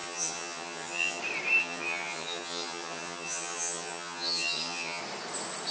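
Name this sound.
birds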